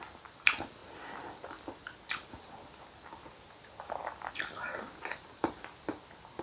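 Close-miked eating sounds: a wooden spoon scooping thick sweet potato soup from a plate, then soft wet mouth smacks and clicks while eating it, busiest about three and a half to four and a half seconds in.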